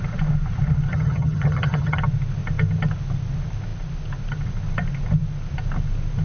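Polyester flag flapping in the wind, the fabric fluttering in quick runs of sharp snaps over a steady low rumble of wind on the microphone; the snapping grows sparser in the second half.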